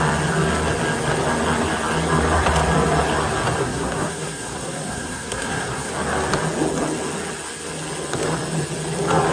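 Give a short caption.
G scale model train running along its track, heard from on board: a steady motor and wheel-on-rail hum with now and then a faint click.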